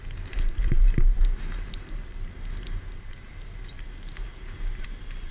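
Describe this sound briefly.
Skis running through snow, with a steady rumble of wind on the camera's microphone and scattered small clicks.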